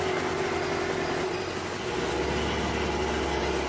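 Small river boat's motor running steadily, a constant droning hum, with a deeper low hum strengthening about two seconds in.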